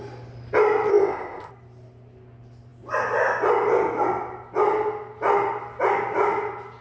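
A dog barking: one bark about half a second in, then a quick run of repeated barks from about halfway through, over a steady low hum.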